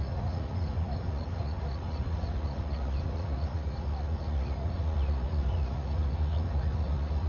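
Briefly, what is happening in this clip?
Diesel locomotive air horn of an approaching train.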